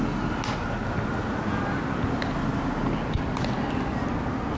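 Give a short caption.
Ballfield ambience.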